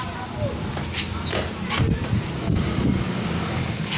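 A football being juggled and bounced: several dull thumps of the ball against feet, body and concrete, mostly in the second half.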